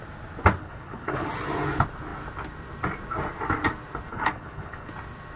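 Card and small craft items being handled on a desk: a sharp click about half a second in, a brief rustle of card just after, then scattered light taps.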